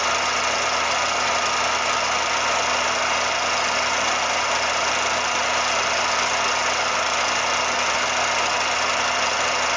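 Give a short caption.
Film projector running steadily: an even mechanical whir with hiss and a few constant hum tones, with no sound from the train itself, since the film is silent.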